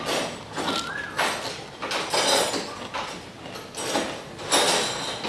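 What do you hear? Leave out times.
Close-miked chewing of a crisp fresh lettuce-leaf wrap.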